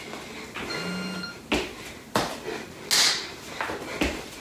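Hands and feet slapping and landing on a foam exercise mat laid over a tiled floor during an up-and-down (stand-to-plank) exercise: a series of short, sharp slaps, the loudest about three seconds in.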